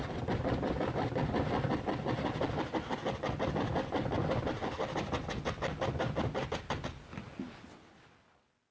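A paintbrush tapping rapidly against a stretched oil-painting canvas, several dabs a second, laying texture into wet paint; the tapping fades out near the end.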